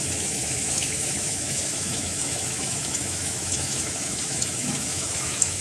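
A steady hiss with a few faint scattered crackles.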